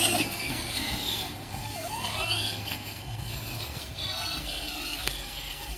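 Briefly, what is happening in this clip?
Huffy Torex battery-powered ride-on toy ATV running: a steady low electric-motor hum, with high wavering squeals and rising glides over it.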